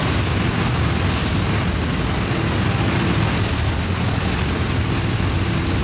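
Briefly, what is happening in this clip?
Diesel engines running in a ship's engine room: a loud, steady machinery din, heaviest at the low end, without a break.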